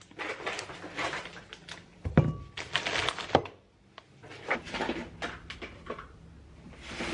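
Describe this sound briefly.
Plastic shopping bags and packaging rustling and crinkling as groceries are unpacked, with a few thuds of items being set down on a wooden kitchen worktop.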